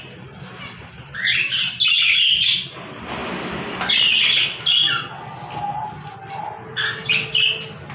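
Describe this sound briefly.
Cockatiels chirping in short, repeated calls.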